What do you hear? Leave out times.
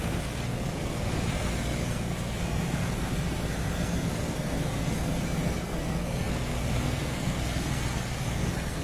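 Steady drone of a propeller aircraft's piston engine under a heavy rush of wind, heard from inside the cockpit in flight.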